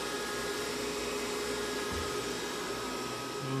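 Cooling fans of a DragonMint T1 Bitcoin ASIC miner running at about 44 percent speed inside a soundproofed enclosure: a steady whooshing hum with a few faint steady tones in it, at about 50 decibels in the room.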